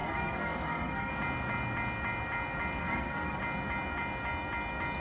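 Level crossing warning bell ringing in a fast, steady repeating pattern over a low rumble. The tail of a train horn dies away in the first second.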